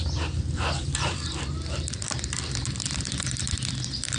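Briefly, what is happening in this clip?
Dense crackling and ticking of grain dry-roasting and being stirred by hand in a large steel pan over a wood fire.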